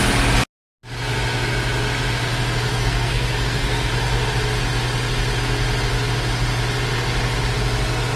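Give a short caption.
Hydraulic excavator's diesel engine running steadily under work, heard from inside the cab.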